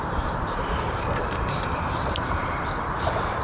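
Steady outdoor background noise, mostly a low rumble, with a few faint clicks and one brief high chirp a little past halfway.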